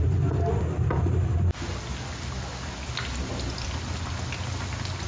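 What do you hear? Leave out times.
Battered strips deep-frying in hot oil in a pan.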